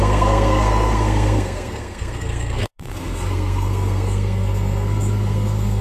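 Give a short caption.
Heavy diesel engines of a JCB backhoe loader and a tractor running, the engine note rising and falling as the loader works its bucket.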